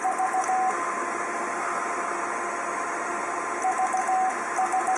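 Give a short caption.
Ten-Tec Eagle transceiver's CW sidetone.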